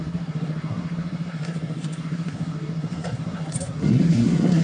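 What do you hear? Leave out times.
Car engine idling with a steady, even pulse.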